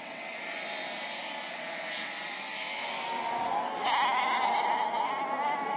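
A flock of sheep bleating, many calls overlapping, growing louder about two-thirds of the way in.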